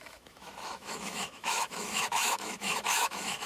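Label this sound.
chainsaw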